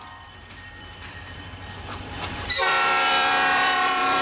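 EMD SD40-2 diesel locomotive approaching a grade crossing, its engine rumble growing louder. About three seconds in, its horn starts a loud, steady blast that carries through to the end.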